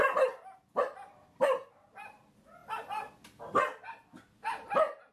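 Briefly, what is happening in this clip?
Dog barking over and over in quick runs of short barks, with only brief pauses between runs.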